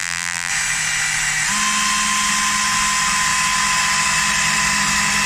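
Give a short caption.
Cordless drill-driver running on its low-speed setting, driving a screw into the wooden frame.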